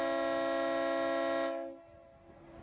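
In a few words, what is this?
train horn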